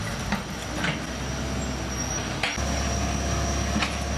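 Case backhoe loader's diesel engine running steadily, its low drone growing heavier a little under three seconds in, with a few sharp knocks from the concrete and timber debris it is clearing.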